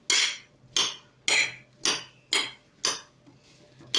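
A small metal teaspoon clinking against a ceramic plate while stirring chopped fruit: about seven sharp, ringing clinks, roughly two a second.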